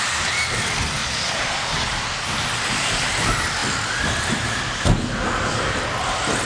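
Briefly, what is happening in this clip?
Several 1/10-scale 4WD electric RC buggies racing. The motors whine, rising and falling as the cars speed up and slow down, over a clatter of tyres and chassis on the track.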